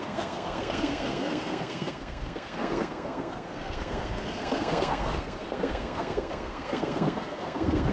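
Sea water sloshing and splashing around a sea kayak as it is paddled along a rock face, with irregular paddle-stroke splashes. Wind buffets the microphone.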